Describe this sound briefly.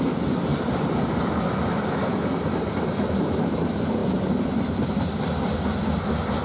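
Freight train of open-top gondola wagons running past close by.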